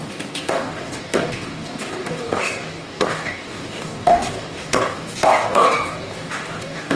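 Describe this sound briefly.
Pickleball paddles striking a hard plastic pickleball back and forth in a rally.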